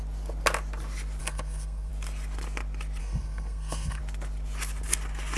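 Printed paper datasheet pages being leafed through by hand: a run of short crisp page-flipping and rustling sounds, over a steady low hum.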